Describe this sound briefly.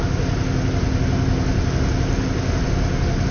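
Ashok Leyland bus diesel engine running steadily as the bus climbs a ghat road, heard from the driver's cab: a steady low rumble with a constant hum over it.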